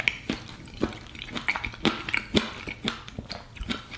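Close-up eating sounds: wet chewing and mouth clicks from spoonfuls of thick pea stew, with a metal spoon dipping and scraping in a ceramic bowl. Short, irregular clicks come in quick succession.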